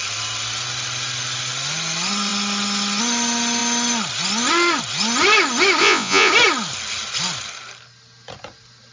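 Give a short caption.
Yokomo YD-2 RC drift car's motor and drivetrain run up with the wheels off the ground.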